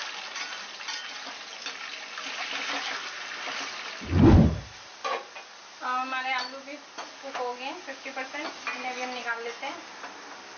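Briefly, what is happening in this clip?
Potato wedges sizzling in hot oil in a kadhai, with a slotted metal spatula scraping and clinking against the pan as it stirs them.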